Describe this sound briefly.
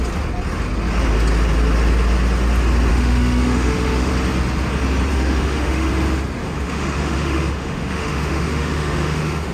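KSRTC Minnal bus running on the highway, heard on board: a steady engine and road rumble, with the engine note rising and falling as the bus speeds up and eases off.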